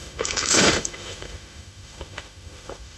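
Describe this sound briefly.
Shelled deer corn poured from a feed sack onto bare ground.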